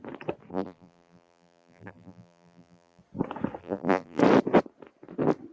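Baby macaque eating soft fruit: irregular wet smacking, crackling and tearing as it pulls the fruit apart and chews, with a louder flurry about three and a half to four and a half seconds in.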